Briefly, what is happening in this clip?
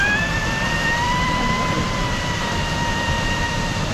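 Steady roar of rushing water from a waterfall.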